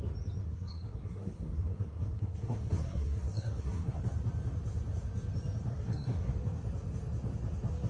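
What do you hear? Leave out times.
Interior ride noise of a Fukui Railway F1000 low-floor tram running on street track: a steady rumble of wheels and running gear.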